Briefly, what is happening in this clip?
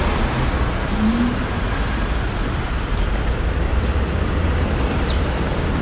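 Road traffic on a city street: cars driving past.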